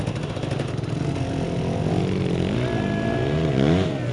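Enduro motorcycle engine revving hard, its revs rising and falling in quick waves through the second half.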